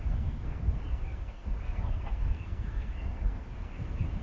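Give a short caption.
Outdoor ambience of wind gusting on the microphone as an uneven low rumble, with many faint, short bird chirps scattered through it.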